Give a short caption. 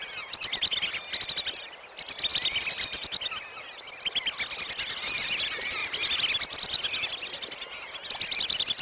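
Lure recording of wandering whistling ducks (belibis kembang): a flock's many high whistling calls overlapping.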